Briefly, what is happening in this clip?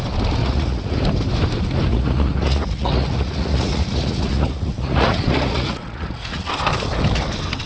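Downhill mountain bike ridden fast over a rough, rocky trail: wind buffeting a helmet-camera microphone, with tyre rumble and the bike rattling and knocking over rocks and roots.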